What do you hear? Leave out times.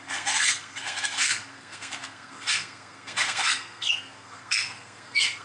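Young brown-throated sunbird (kolibri kelapa, 'wiceh trotol') twittering without pause: a fast run of sharp high chirps and short trilled notes.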